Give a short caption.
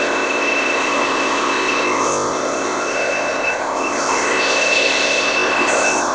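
A few clicks.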